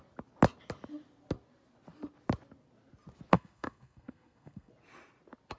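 Handling noise: a string of sharp, irregular knocks and taps as the phone filming is moved and bumped against a hard lab bench, three of them much louder than the rest.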